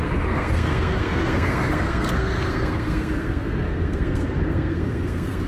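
Steady city street traffic noise: vehicle engines and tyres on the road, with a deep low rumble and a faint steady engine hum in the first half.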